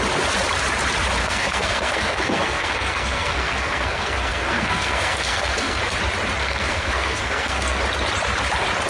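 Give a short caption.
Creek water flowing steadily.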